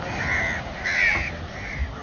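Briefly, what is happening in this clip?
Crows cawing repeatedly in a series of short calls.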